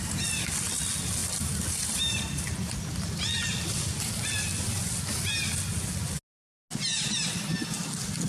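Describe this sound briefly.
Short, high-pitched animal chirps repeated many times in quick clusters, over a steady low hiss.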